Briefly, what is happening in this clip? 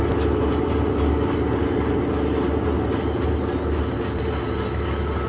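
Class S14 diesel multiple unit train climbing a steep grade, its engines running steadily under load.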